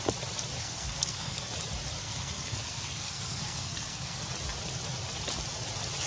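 Steady rain falling on tree leaves, with scattered drips and two sharper taps, one at the start and one near the end, over a low rumble.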